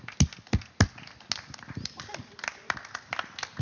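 Applause from a small audience: scattered, irregular hand claps, several a second, thinning out near the end.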